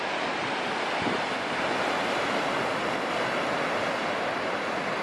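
Steady rushing of surf and moving water, with wind buffeting the microphone; no distinct engine note stands out.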